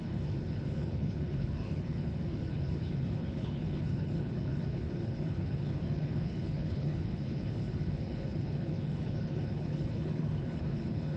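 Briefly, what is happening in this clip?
Jet airliner cabin noise heard from a window seat over the wing: the steady, deep rush of the jet engines and airflow, with a faint steady hum on top.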